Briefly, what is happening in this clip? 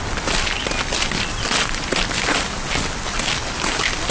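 Footsteps of someone walking, a steady run of short scuffing steps, with brief snatches of voices now and then.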